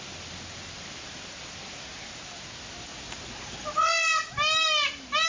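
A steady hiss, then about three and a half seconds in three loud, evenly spaced calls of an Indian peafowl, each about half a second long and rising then falling in pitch.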